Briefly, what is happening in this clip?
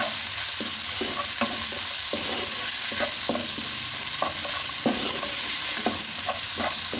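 Garlic cloves and masala sizzling in hot oil in a kadhai, with a steady hiss, while a wooden spatula stirs and scrapes them against the pan in irregular strokes.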